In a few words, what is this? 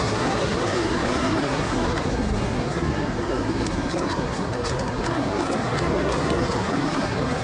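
surf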